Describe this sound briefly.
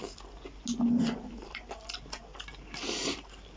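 Close-up eating sounds of two people chewing and biting food eaten by hand, with irregular wet clicks, smacks and crunches.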